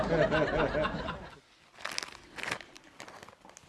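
A person's voice in a rapid run of short rising-and-falling pulses, stopping about one and a half seconds in. A few short breathy, hissing sounds follow around the middle.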